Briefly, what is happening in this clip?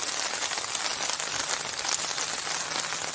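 Steady rain falling on open lake water: a dense, even hiss made of many small drops striking the surface.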